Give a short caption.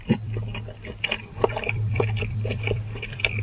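A person chewing a mouthful of meat pie with pastry crust, close to the microphone: quiet, irregular small crunches and mouth clicks, with a low steady hum underneath.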